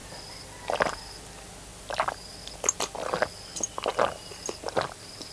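Close-miked gulps and swallows of plain water drunk from a glass mug, about six swallows roughly a second apart.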